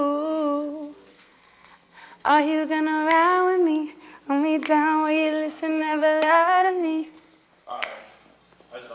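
A woman singing unaccompanied, a few long sung phrases with held, wavering notes and short pauses between them. A brief, softer voice sound comes near the end.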